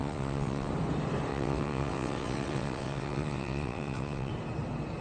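Steady wash of city street traffic noise from cars and motorbikes, with no single vehicle standing out.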